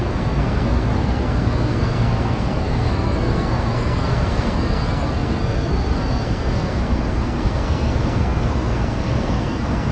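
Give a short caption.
City alley ambience: a steady low rumble of urban background noise, with a faint steady high tone above it.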